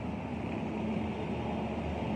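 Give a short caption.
Busy city street traffic: vehicle engines running and cars and a bus passing over a steady wash of road noise.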